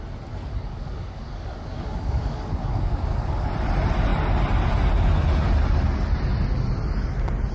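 Wind rumbling on the microphone mixed with road traffic noise along a snowy highway. The noise swells near the middle and eases off toward the end.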